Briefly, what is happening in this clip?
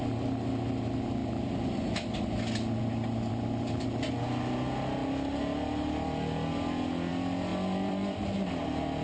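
BMW E36 318iS race car's four-cylinder engine heard from inside the cockpit at racing speed, its pitch climbing through the gears and falling away under braking, over and over.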